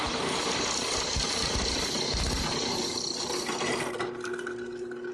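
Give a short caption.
Drill press running with its bit boring into a black block held in a drill-press vise.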